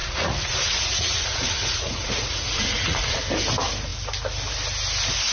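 Straw bedding rustling and crackling in a calf pen, with a louder burst of rustling near the end as straw is tossed, over a steady low hum.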